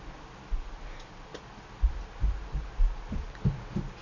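A few irregular low, dull thumps, most of them in the second half, over a faint steady background.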